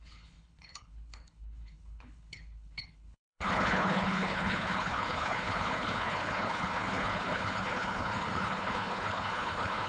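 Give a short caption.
Metal lathe running steadily, spinning a turned steel steam-nozzle body between the chuck and the tailstock centre. Before that, a few light metallic clinks.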